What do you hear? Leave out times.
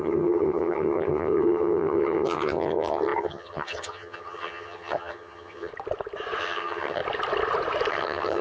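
A boat's engine droning steadily, heard underwater.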